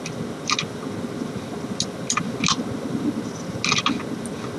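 Computer mouse clicking, faint and at irregular intervals, about half a dozen clicks with some in quick pairs, as parts are selected in CAD software.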